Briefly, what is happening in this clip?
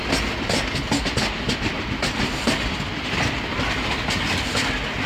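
Passenger train running, heard from on board: a steady rumble of the carriage with frequent sharp clicks and knocks from the wheels over the rail joints.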